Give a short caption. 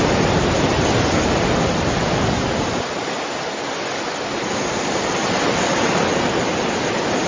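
Heavy surf breaking and washing up a rocky, stony shore.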